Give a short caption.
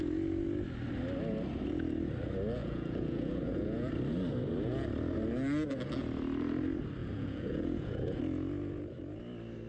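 Off-road racing motorcycle engine heard up close from the rider's chest, revving hard and dropping back over and over as the throttle is worked through the turns and gears of a race course.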